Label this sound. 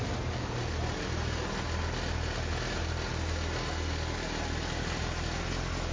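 car engine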